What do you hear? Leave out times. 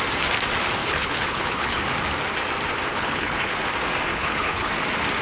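Steady rain falling.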